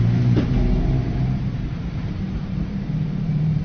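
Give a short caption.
A steady low machine hum with a slightly wavering pitch.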